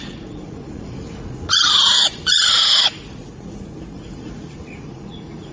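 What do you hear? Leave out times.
Young Alexandrine parakeet calling over and over.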